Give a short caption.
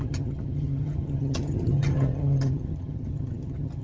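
A vehicle engine being driven.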